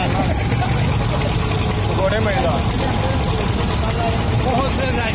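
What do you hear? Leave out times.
Steady low rumble of a running engine, with voices chattering in the background.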